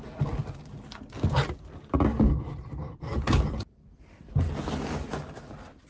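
A dull knife scraping and sawing through packing tape on a cardboard box, in a string of irregular rasps, taps and tearing sounds, then the cardboard flaps being pulled open.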